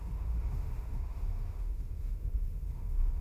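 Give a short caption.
Dashcam sound of a moving vehicle.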